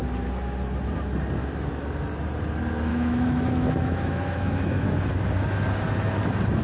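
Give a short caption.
Vehicle engine running steadily while driving along a rutted dirt road, with a low rumble from the tyres and wind on the microphone.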